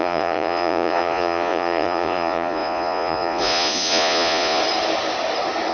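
Passenger coaches rolling past on the rails, a steady noise of wheels on track with a thin steady squeal from the wheels. A brief sharp hiss cuts in about three and a half seconds in.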